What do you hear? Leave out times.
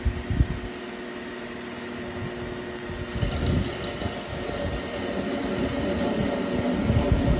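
Besly Model 318 horizontal disc grinder running, a steady electric-motor hum.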